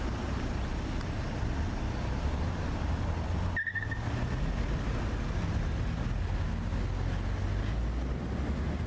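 Car engine and road noise heard from inside a car driving in city traffic, pulling away after waiting at a light. About three and a half seconds in, the sound drops out for a moment and a short high squeak follows.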